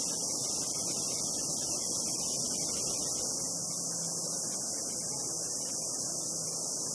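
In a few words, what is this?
waterfall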